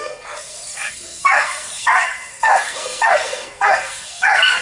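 Working dog barking at a helper in protection training: a run of sharp, loud barks starting about one and a half seconds in, roughly two a second, coming faster near the end.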